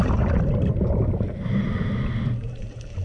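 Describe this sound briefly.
Scuba diver's regulator breathing heard underwater.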